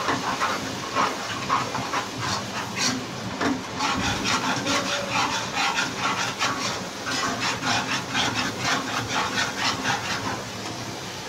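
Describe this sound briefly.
A spoon stirring and scraping thick tomato masala around a non-stick kadai.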